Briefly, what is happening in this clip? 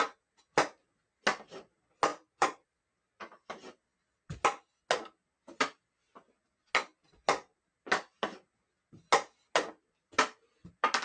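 Hockey sticks striking a hard hockey ball as it is passed back and forth.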